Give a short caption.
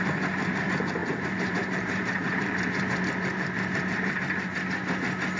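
Heavy vehicle engine running steadily.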